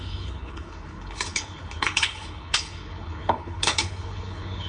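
A steel spoon clinking and scraping against a stainless-steel mixer-grinder jar as cucumber paste is scooped out: a run of short, sharp metallic clinks over a low steady hum.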